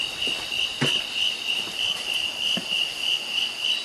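Night insects singing in a steady high-pitched pulsing chorus, about three pulses a second, with a soft knock about a second in and another near the end.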